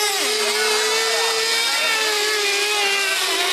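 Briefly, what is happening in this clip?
Small nitro-fuelled outboard engines of radio-controlled racing boats running at high revs.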